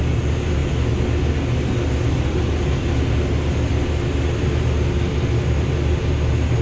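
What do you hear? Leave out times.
Combine harvester running steadily under load while unloading shelled corn through its unloading auger, a constant low drone with a steady hum, heard from inside the cab.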